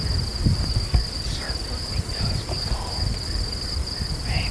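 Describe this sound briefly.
A chorus of crickets singing, one steady high-pitched drone that never breaks, with irregular low rumbles on the microphone that are at times louder than the insects.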